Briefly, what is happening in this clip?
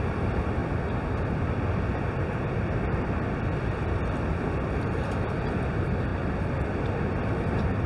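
A small tour boat's motor drones steadily over the rush of churning water below a large waterfall, heard from aboard the boat.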